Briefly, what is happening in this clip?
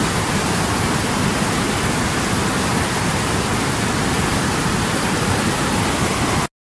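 Rushing white-water river rapids.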